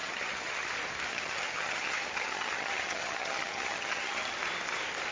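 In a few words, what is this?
applause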